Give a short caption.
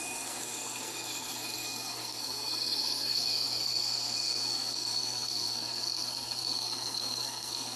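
Tormek sharpener running with a knife blade ground against its CBN wheel: a steady motor hum under a scraping grind with a high whine that shifts in pitch as the blade moves along the wheel.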